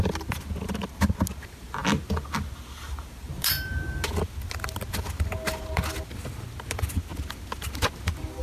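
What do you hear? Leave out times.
A flat metal hand tool prying at the fastened edge of an old seat cover, making sharp metallic clicks and pings.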